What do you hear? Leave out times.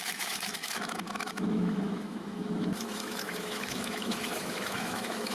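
Twin-shaft shredder running, its cutter blades crunching and crackling through plastic toys over the steady hum of its motor.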